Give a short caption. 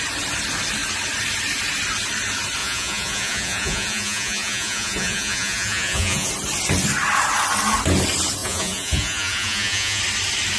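Handheld shower running steadily into a bathtub while a puppy is bathed, an even hiss of water.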